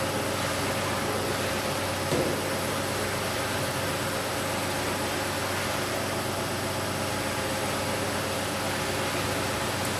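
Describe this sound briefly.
Steady machinery hum and rushing noise from a running air–water two-phase flow loop, its pump and air supply feeding the horizontal pipe, with an occasional faint knock.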